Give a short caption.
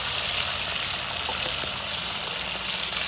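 Masala-coated chicken pieces frying in hot oil in an iron kadai: a steady sizzling hiss flecked with small crackles and pops.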